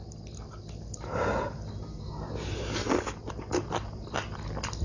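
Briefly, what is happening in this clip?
Close-up eating sounds of crab ramen: chewing, slurping noodles and broth from a spoon, and many small wet clicks and smacks of the mouth.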